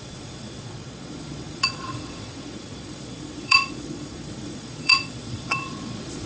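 Bamboo tea scoop (chashaku) tapped four times on the rim of a green Oribe-glazed ceramic tea bowl, knocking the last matcha powder off the scoop. Each tap is a sharp clink with a brief ringing note from the bowl; the middle two are loudest and the last two come close together.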